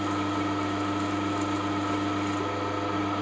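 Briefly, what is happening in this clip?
Drill running at about 500 rpm as its 1.5 mm bit bores through the head of a socket cap screw to make a safety-wire hole: a steady hum with several fixed tones.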